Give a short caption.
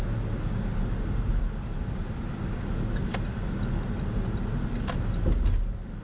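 Steady road and tyre noise heard inside a moving car's cabin.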